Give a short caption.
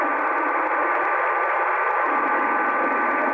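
Shortwave receiver hiss and static in upper-sideband mode, with no voice readable.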